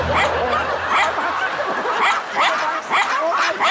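A Yorkshire Terrier yapping over and over, a quick run of short, sharp yaps about two or three a second.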